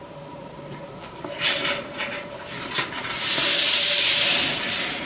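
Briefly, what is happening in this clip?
Sheets of 15 cm origami paper being handled on a tabletop: a few light rustles and taps.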